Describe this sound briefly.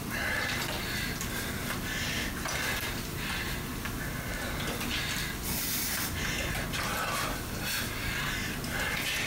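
A man breathing hard, with short forceful breaths through the nose, as he works through squat upright rows with gallon jugs. Under it is a faint steady room hum.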